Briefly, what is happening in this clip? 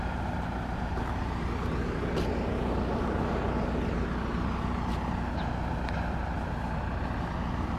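Steady motor-vehicle noise from a truck running nearby, with slowly shifting tone.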